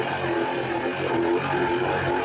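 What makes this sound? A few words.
jigsaw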